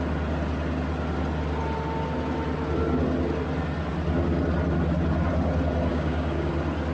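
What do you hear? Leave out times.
Toro Groundsmaster 3280-D ride-on mower's diesel engine running steadily under load while the cutting deck mows long grass.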